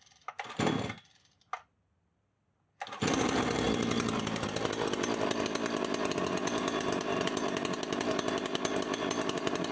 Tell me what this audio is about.
Sound effects > Other mechanisms, engines, machines
Worn-out two-stroke chainsaw starting, idling and free-revving. (HQ VERSION)
An old-ish two-stroke chainsaw starting, free-revving, idling, etc. The sound came out bad in my opinion, i did not realise the muffler was pointing at the microphone and so each combustion caused audio dropouts. I can not re-record the saw as while troubleshooting it after recording the connecting rod gave out. This is the processed, HQ version. There is also an unprocessed version.
chainsaw, engine, idle, motor, rev, saw, start, two-cycle, two-stroke, twostroke